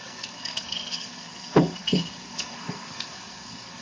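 Ice clinking faintly in a glass jar mug of cocktail, then the mug set down on a wooden bar top with two quick knocks about two seconds in and a lighter tap soon after.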